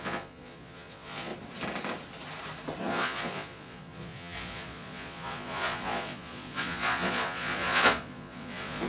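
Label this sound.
fabric rubbing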